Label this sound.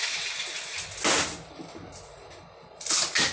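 power tool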